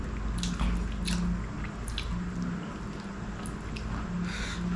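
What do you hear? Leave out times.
Close-miked wet eating sounds: chewing, lip smacks and tongue clicks, with fingers squishing through saucy chicken curry and lifting a drumstick. Many short wet clicks come at irregular intervals.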